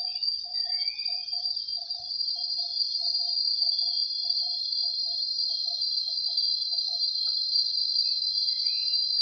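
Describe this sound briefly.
Night insect chorus: a steady, high-pitched cricket trill.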